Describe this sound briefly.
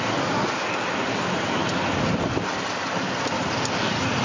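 Steady city street traffic and road noise heard from a moving open-sided electric sightseeing cart, with motorbikes and cars running alongside.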